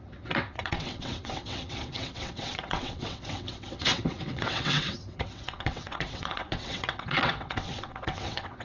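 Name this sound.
glue brush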